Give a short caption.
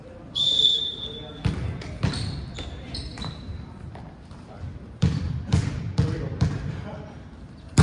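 Indoor volleyball rally in an echoing gymnasium: sharp smacks of the ball being served, passed and hit, with short high sneaker squeaks on the wooden floor.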